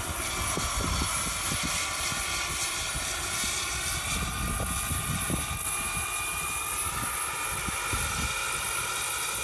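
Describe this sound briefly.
Turbine-powered RC scale helicopter, a model of an Airbus EC135, in flight.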